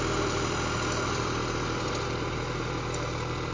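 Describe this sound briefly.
Preet tractor's diesel engine running steadily under load while pulling a plough through the soil, slowly growing quieter as it moves away.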